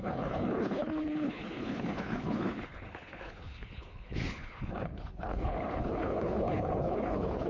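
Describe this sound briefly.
Skateboard wheels rolling over rough concrete, a steady, loud rumble, broken by a few sharp clacks of the board on the concrete.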